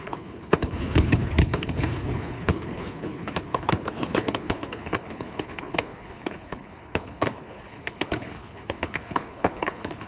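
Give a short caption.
Aerial fireworks display: a rapid, irregular stream of sharp bangs and crackles.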